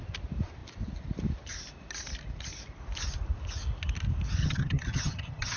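Aerosol spray paint can spraying in a quick series of short hissing bursts, about two a second, starting about one and a half seconds in: light passes of paint over plastic whirligig blades.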